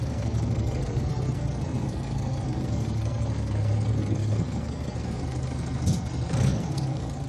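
Heavy farm-machine engine running steadily at an even pitch, with a couple of short, sharp knocks about five and a half seconds in.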